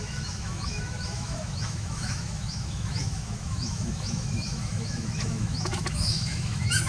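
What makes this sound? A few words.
chirping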